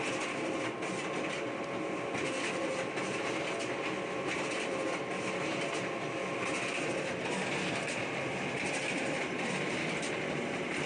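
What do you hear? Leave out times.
Canon imageRUNNER Advance 6255 copier printing a sample copy set. It gives a steady mechanical whirr with repeated clacks and swishes as the sheets feed through.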